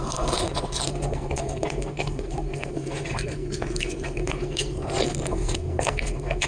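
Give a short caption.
Close-miked eating sounds of a man chewing a hand-fed mouthful of spicy egg curry and green chilli: wet mouth clicks and smacks with crunches, irregular and continuous, over a steady low hum.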